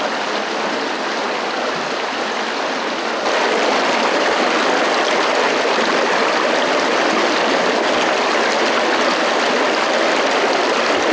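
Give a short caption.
Shallow creek running over rocks.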